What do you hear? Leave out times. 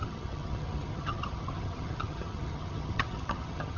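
Wooden spoon tapping and scraping inside a plastic container, knocking green seasoning out onto raw chicken in a large aluminium pot: scattered light clicks and knocks, in small clusters, over a steady low hum.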